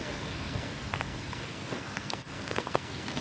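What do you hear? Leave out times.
Indistinct voices over a steady hiss of background noise.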